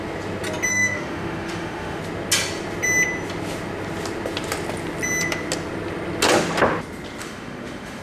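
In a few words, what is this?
microwave oven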